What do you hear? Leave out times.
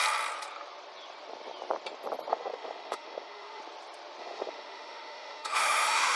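Benchtop drill press running, its quarter-inch bit boring a hole in a small block of wood: two stretches of steady motor and cutting noise.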